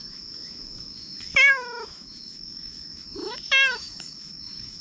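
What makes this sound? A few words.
cat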